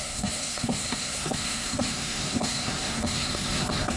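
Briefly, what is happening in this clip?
Cordless drill running steadily, a high hiss with a faint constant whine.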